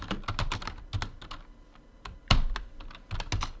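Typing on a computer keyboard: a run of irregular keystrokes, a brief pause about halfway through, then one louder key strike and a few more keystrokes.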